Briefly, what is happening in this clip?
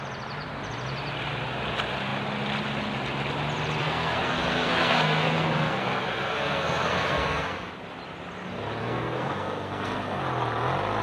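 Suzuki Samurai 4x4's engine revving up and down over and over as it crawls through deep mud ruts, its pitch rising and falling in waves.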